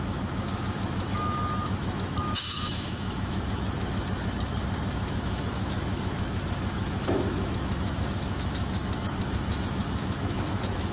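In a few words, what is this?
wheel loader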